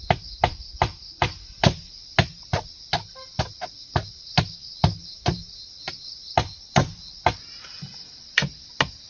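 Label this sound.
hammer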